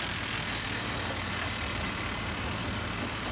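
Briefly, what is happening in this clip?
Komatsu PC350 excavator's six-cylinder turbocharged diesel engine (SAA6D114E-3) running steadily.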